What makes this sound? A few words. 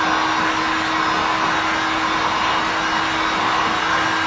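heat gun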